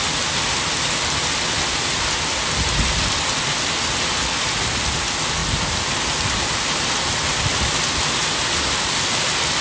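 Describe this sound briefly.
Steady rain falling: a dense, even hiss of drops, with a few brief low thumps scattered through it.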